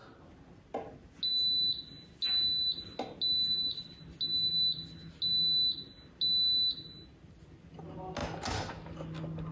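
Cuisinart flip waffle maker beeping six times, about once a second, the signal that it is ready. Then two sharp clicks from its lid latch and hinge as the lid is opened.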